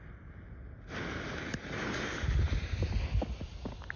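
A click, then about a second in the fuse of a Helios Double Strike firework mortar tube catches and burns with a loud hiss and sputtering crackles, with some low thumps in the middle.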